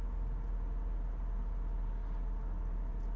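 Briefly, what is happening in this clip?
Opel Omega B 2.2 DTi four-cylinder engine and road noise, heard from inside the car while driving: a steady rumble with a faint engine hum.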